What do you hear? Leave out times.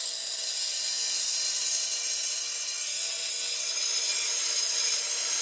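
Ryobi bench grinder's wheel grinding the bevelled edge of a steel lawn mower blade to sharpen it. The grinding is a loud, continuous, high-pitched noise that changes in tone several times as the blade is moved along the wheel.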